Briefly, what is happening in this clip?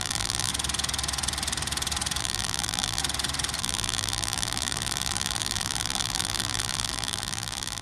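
Film projector running: a steady, fast, even mechanical clatter.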